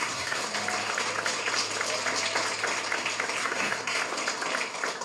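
Audience applauding: a dense patter of many hands clapping, tapering off near the end.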